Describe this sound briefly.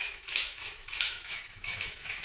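Cookware and utensils being handled: irregular small knocks and clinks.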